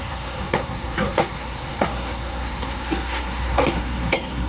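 Onions, cashews and green chillies frying in oil in a kadai with a steady sizzle, while grated boiled plantain is scraped off a steel plate into the pan with a wooden spatula, giving a handful of sharp clicks and knocks.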